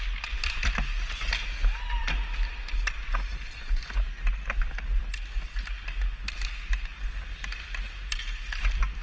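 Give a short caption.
Ice hockey skate blades scraping and carving on the ice, with frequent sharp clicks of a stick tapping the puck, over a constant low rumble.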